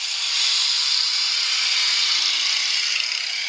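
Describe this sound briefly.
Angle grinder grinding steel with a high whine.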